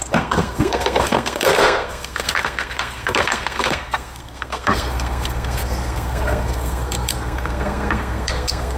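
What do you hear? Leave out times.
Clicks and knocks of a tool being handled and set up.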